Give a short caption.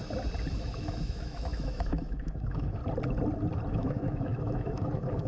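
Underwater sound picked up through an action-camera housing: a steady, muffled rush of water.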